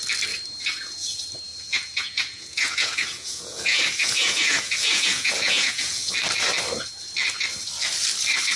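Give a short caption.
African wild dogs and a spotted hyena attacking a live impala, with a steady stream of short, high-pitched squeals and cries one after another.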